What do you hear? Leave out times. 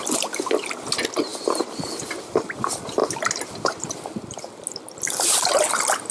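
Shallow water splashing and dripping in irregular bursts as a hand net is swept through a creek and lifted out, with a few louder splashes and short quieter spells.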